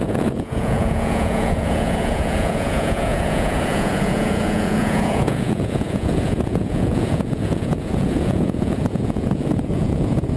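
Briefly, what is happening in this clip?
Car driving at highway speed, heard from a camera mounted outside on the side mirror: a loud, steady rush of wind and road noise with engine hum underneath.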